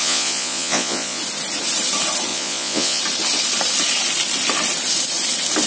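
Diced potato and eggplant sizzling in hot oil in a nonstick frying pan, stir-fried with a slotted spatula that scrapes across the pan every second or two. This is the final toss, cooking until the added garlic turns fragrant.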